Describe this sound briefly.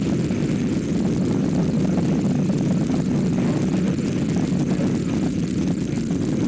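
Zenit rocket's engines during ascent: a loud, steady, low rumble.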